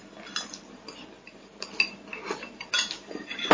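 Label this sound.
cutlery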